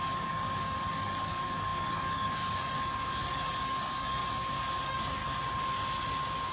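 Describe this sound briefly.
Demolition machinery running steadily, a low engine drone under a constant high whine.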